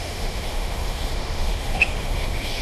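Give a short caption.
Outdoor ambience.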